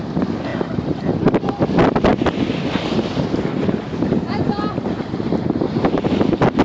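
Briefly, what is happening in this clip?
Steady wind buffeting the microphone over the wash of small sea waves breaking on a sandy shore.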